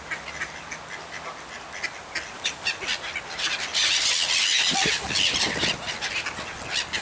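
Black-headed gulls calling as they fly close by, a flurry of short sharp cries about halfway through and another near the end.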